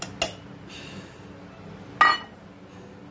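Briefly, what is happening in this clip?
Stainless steel bowls knocking and clanking against each other and the counter.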